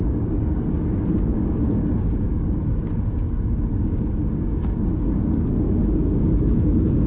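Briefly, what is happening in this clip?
Boeing 737-800 engine and cabin noise heard from a window seat while taxiing: a steady low rumble from its CFM56-7B turbofans.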